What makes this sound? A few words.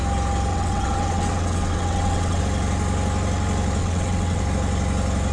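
tractor engine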